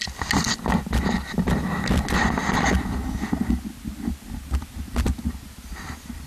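Handling noise on an action camera as it is moved and turned: a dense run of clicks and knocks over a low rumble for about three seconds, then sparser knocks, with the rumble cutting off suddenly near the end.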